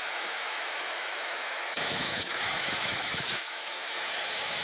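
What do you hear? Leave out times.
Storm noise.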